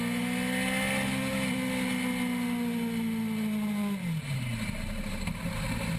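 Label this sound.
motorcycle engine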